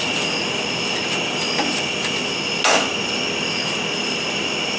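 Steady high chirring of crickets, with one sharp metallic click about three seconds in as the hose clamp and fuel pump sending unit are handled.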